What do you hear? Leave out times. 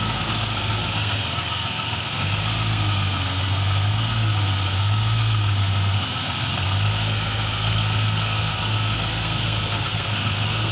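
JCB 3DX backhoe loader's diesel engine running under load as the machine drives and works its front bucket.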